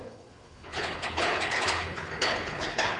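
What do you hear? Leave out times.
An old passenger elevator's sliding doors and barred metal gate worked by hand, rattling and clanking along the overhead track, over a steady low hum.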